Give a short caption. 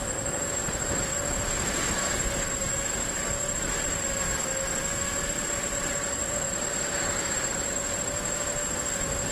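Brushless motors and propellers of a 250-size FPV quadcopter in flight, heard from its onboard camera: a steady whine that wavers slightly in pitch as the throttle changes, over a rush of air. A thin, steady high-pitched tone runs underneath.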